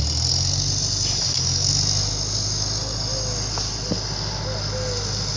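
Steady high-pitched chirring of field insects over the low hum of a distant John Deere tractor moving a round straw bale, with a few short falling whistles in the second half.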